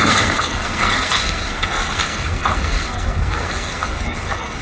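Wind buffeting the microphone over rustling long grass, with a burst of rustling at the start and a few soft swishes as a person walks away through the grass.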